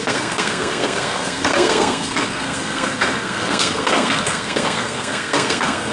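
Scattered light clicks and taps at irregular intervals, over low background noise.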